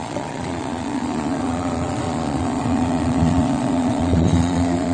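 A steady engine hum with a held low tone, growing gradually louder, like a motor vehicle running close by.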